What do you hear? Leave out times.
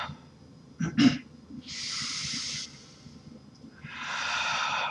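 A man taking slow, deep, deliberate breaths as he settles into a trance.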